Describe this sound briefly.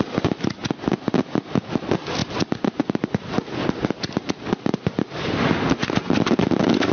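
Daytime fireworks barrage.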